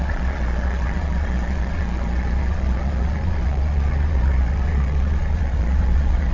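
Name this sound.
diesel engine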